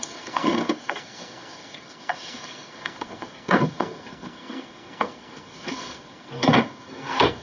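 Wooden cherry curtain rod and finials knocking and clunking against wooden wall brackets as the rod is handled and set in place, with sheer curtain fabric rubbing. One sharp knock comes about three and a half seconds in and two more near the end.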